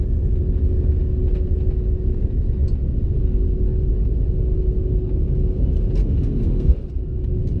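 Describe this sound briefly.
Cabin noise of a CRJ-900 regional jet during its takeoff roll and initial climb: a steady, deep rumble.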